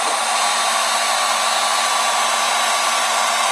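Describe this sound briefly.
Electric heat gun blowing steadily, its fan and motor giving a constant hiss with a steady hum, as it heats the aluminium panel to help pull the dent.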